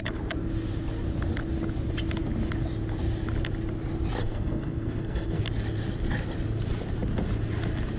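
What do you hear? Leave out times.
Suzuki 350 V6 outboard idling with a steady low hum, under scraping and knocking from fish fillets being handled on a cutting board.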